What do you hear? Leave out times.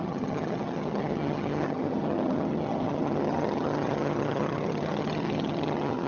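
A procession of large touring motorcycles riding past one after another at low speed, their engines running loudly. The engine pitch rises and falls repeatedly as each bike accelerates away and goes by.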